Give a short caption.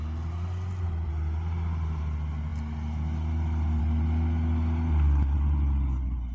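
Stock 22RE four-cylinder engine of a 1987 Toyota pickup running at low revs under load as the truck crawls over rough ground.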